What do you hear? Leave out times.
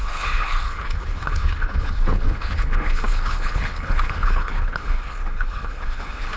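Fire hose nozzle spraying a steady water jet into a burning building, a continuous hiss over a low rumble, with a few sharp cracks along the way.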